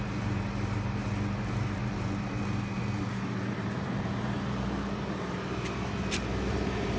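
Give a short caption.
Carrier outdoor air-conditioner condenser unit running: a steady electrical hum from its compressor and fan motor.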